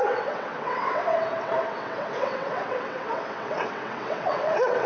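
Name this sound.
dog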